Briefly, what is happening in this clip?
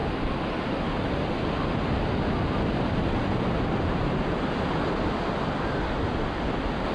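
Ocean surf washing onto a flat sandy beach: a steady, even rushing of small breaking waves.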